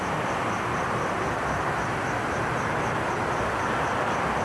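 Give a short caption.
Crickets chirping in a fast, even pulse, over a louder steady rushing background noise.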